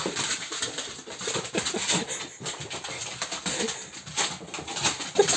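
A dachshund scrabbling after a laser dot on a laminate floor, its claws clicking and skittering, with short low vocal sounds from the dog now and then.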